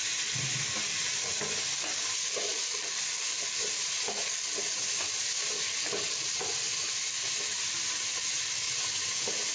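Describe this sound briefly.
Shredded boiled chicken sizzling loudly in hot oil with garlic and onion in a stainless steel pot, the sizzle starting abruptly as the chicken goes in. A wooden spoon stirs and scrapes through it with scattered light knocks against the pot.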